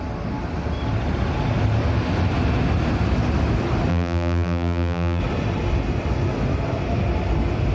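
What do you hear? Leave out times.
A long freight container train running through a station without stopping.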